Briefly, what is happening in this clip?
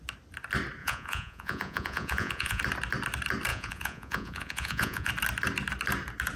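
Typing on a Keychron V1 75% mechanical keyboard with a plastic (ABS) case: fast runs of keystroke clacks with a few brief pauses, a keyboard sound test.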